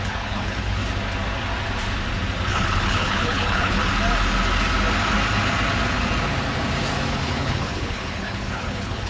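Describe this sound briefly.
Street and tram noise as a Ganz articulated tram tows a Siemens Combino along the tracks.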